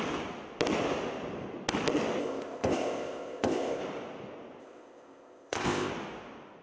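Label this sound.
fireworks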